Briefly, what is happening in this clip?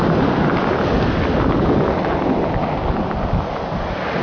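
Sea waves washing onto a sandy shore, a steady rushing that swells and eases, with wind buffeting the microphone.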